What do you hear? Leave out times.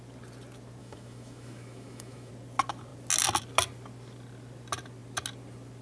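Scattered small metallic clicks and taps from tweezers and brass pins being worked out of an ASSA V-10 lock cylinder and set down in a pinning tray.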